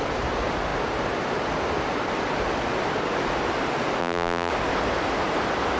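River water rushing steadily over a gravel bed, a constant even noise of running water.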